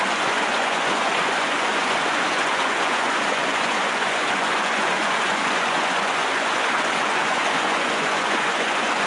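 Steady rushing of flowing river water, an even hiss with no breaks or changes.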